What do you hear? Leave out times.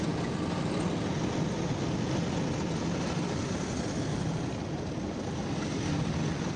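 Steady engine and road noise heard from inside a moving auto-rickshaw, with vehicle horns tooting in the surrounding traffic.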